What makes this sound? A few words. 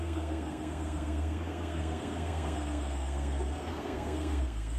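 vehicle engine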